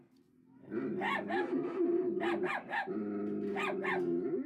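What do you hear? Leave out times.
Puppy barking over and over at its own reflection in a mirror, short sharp barks with drawn-out growls between them.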